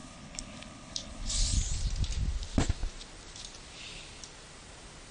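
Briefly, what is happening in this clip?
Scattered light clicks of a computer mouse and keyboard.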